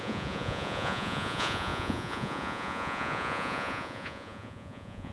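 Road traffic passing, cars and possibly a heavier vehicle, with a thin high squeal from about one and a half seconds in. The noise drops away about four seconds in.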